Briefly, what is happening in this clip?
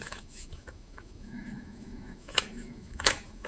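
A 3x3 Rubik's cube being turned by hand, its plastic layers clicking as they rotate.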